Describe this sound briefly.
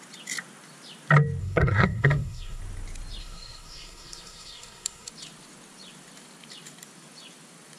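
Opinel carbon-steel pocket knife whittling a wooden stick: small scraping cuts and faint clicks as shavings come off, with birds chirping faintly.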